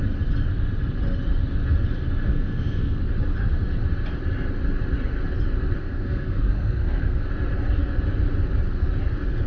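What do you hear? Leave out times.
Steady low rumble on board the MV Armorique car ferry under way, from its engines and the wind over the deck.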